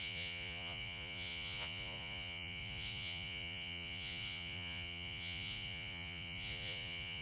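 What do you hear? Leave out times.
Steady chorus of night insects.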